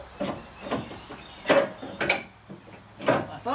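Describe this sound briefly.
Irregular knocks and clunks of plastic and metal parts being tugged and rattled as a stuck part is worked loose from the front end of a pickup truck.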